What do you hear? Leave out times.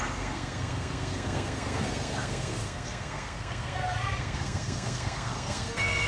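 Heavy diesel machinery running steadily: the engine of a truck-mounted crane hoisting a steel bridge beam.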